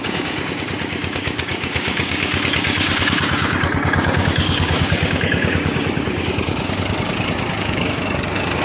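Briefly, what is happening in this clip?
Sonalika farm tractor's diesel engine running under load while it hauls a trailer of soil, with a steady rapid beat.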